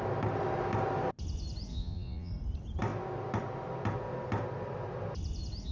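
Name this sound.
knocking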